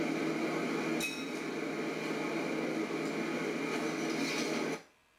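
Hydro Tek hot water pressure washer running, a loud, steady mechanical noise with a fixed hum and clatter from the machine. It cuts off abruptly about four and a half seconds in, followed by a single click.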